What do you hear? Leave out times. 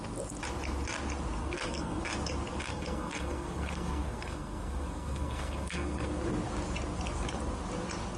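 A person chewing a mouthful of salmon sushi roll close to a clip-on microphone: scattered soft wet clicks and smacks of the mouth as she chews.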